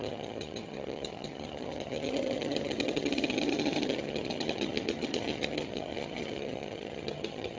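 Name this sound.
dirt bike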